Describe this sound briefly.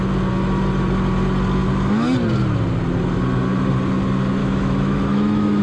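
Snowmobile engine running at a steady pitch, with three quick throttle blips that rise and fall in pitch.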